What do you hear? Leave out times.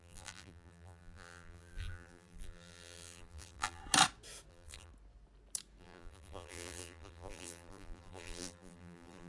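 Close-miked eating of a big oyster in chili sauce: wet chewing and smacking of the mouth with many short sharp clicks.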